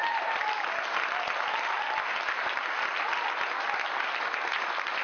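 Audience applauding loudly, a dense, steady clapping with a few voices calling out over it.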